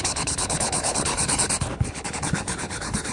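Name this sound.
marker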